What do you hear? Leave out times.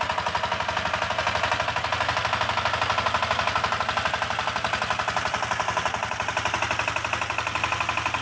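Power tiller's single-cylinder diesel engine chugging with a fast, hard exhaust beat as it hauls a loaded trailer of sacks up a slope.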